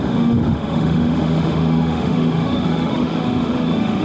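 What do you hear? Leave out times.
A Class 450 Siemens Desiro electric multiple unit pulling away and accelerating past. Its traction motors whine in steady tones that climb slowly in pitch as it gathers speed, over a continuous low running rumble.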